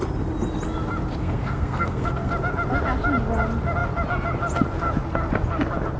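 Geese honking in a quick, even run of calls for about four seconds.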